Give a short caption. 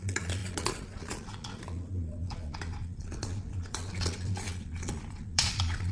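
Several cats crunching dry kibble: a dense, irregular run of crisp crunches and clicks over a steady low hum.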